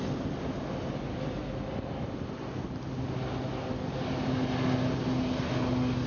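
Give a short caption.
Bombardier Dash 8 twin-turboprop airliner climbing out just after takeoff and passing overhead.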